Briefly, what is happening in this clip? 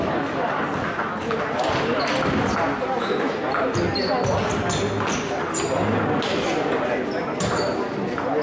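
Table tennis balls clicking off tables and bats at many tables across a busy hall, scattered irregular ticks, over a constant murmur of voices.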